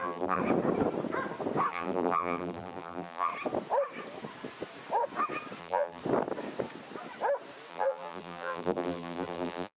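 A dog barking and yipping repeatedly, about one or two sharp barks a second, while running an agility course.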